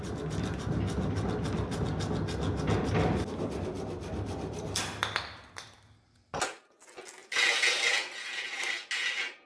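A small hacksaw sawing through 1-inch PVC pipe in rapid back-and-forth strokes for about five seconds. After a short pause, the freshly cut pipe end is scrubbed on a sandpaper disc to smooth it, a louder, hissier scratching.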